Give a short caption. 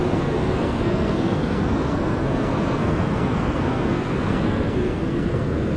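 Steady wash of surf breaking on the shore, mixed with wind rumbling on the microphone.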